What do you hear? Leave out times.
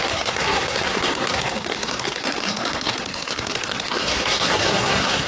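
Paintball markers firing in rapid, continuous strings: a dense stream of sharp pops, several guns at once, with no break.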